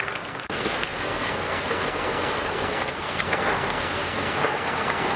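A large building fire burning: a steady, dense hiss and crackle that sets in abruptly about half a second in.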